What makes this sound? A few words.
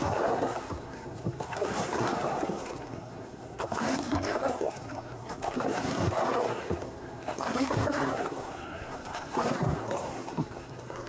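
rowboat oars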